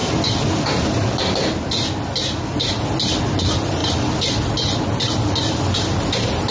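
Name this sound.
wok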